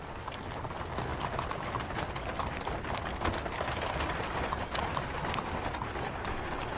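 Horse's hooves clip-clopping on stone paving as it draws a wooden cart, with the general bustle of a busy street around it.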